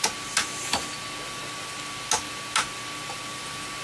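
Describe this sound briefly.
Rotary switches of a Fluke 343A calibrator clicking through their detents as the knob is turned, the wafers driven by a newly fitted 3D-printed shaft: about seven sharp clicks at uneven intervals.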